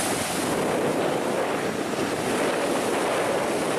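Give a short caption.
A Sikorsky S-64 Skycrane twin-turbine helicopter hovers low over the sea while it draws water up its snorkel. There is a steady rush of rotor downwash whipping the surface into spray, mixed with the helicopter's rotor and engine noise and wind buffeting the microphone.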